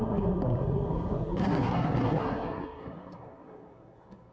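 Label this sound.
boom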